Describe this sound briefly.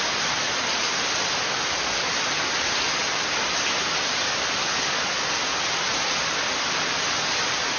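Heavy, steady rain falling, a dense, even hiss.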